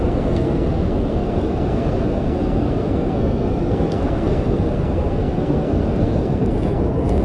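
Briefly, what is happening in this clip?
Steady low rushing of wind and river water.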